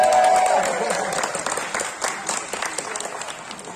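A loud shout from many voices rises in pitch and holds for about a second. It opens a dense burst of clapping that fades away over the next few seconds.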